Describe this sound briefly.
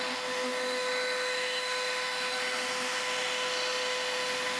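Makita RT0702C trim router spinning as a CNC spindle, a steady high whine with a shop vacuum running through the dust shoe.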